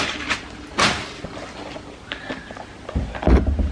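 Light rustles and clicks of a trainer being handled, with one sharp thump about three and a half seconds in.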